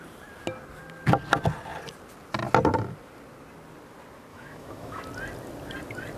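Knife cutting through a lemon onto a wooden chopping board: two quick clusters of sharp knocks, about a second and a half and two and a half seconds in.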